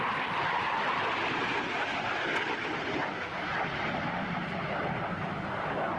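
Jet noise of an AV-8B Harrier II's Pegasus turbofan flying past, a loud, steady rushing sound that holds throughout.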